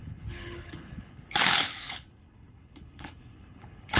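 Cordless impact wrench running in two short bursts about two and a half seconds apart, loosening connecting rod cap bolts on an engine being stripped down. A brief whine comes just before the first burst.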